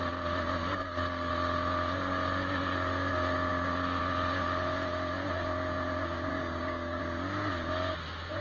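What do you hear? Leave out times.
Quad bike engine running as it is ridden along a dirt track, its pitch rising and falling with the throttle.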